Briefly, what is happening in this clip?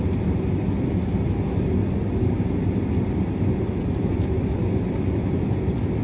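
Cabin noise of a twin-engine Boeing jet airliner taxiing: a steady low rumble of the engines heard through the fuselage, with no rise in thrust.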